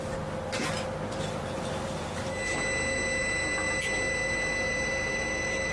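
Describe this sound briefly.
Terrestrial 3D laser scanner (Riegl) running.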